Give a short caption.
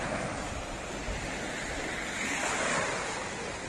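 Sea surf washing up on the beach.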